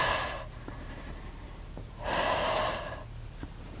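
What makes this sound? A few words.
breathing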